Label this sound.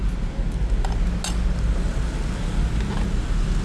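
spoon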